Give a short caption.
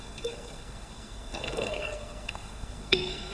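Dilute hydrochloric acid trickling and dripping from a glass measuring cylinder into a conical flask of sodium thiosulfate solution.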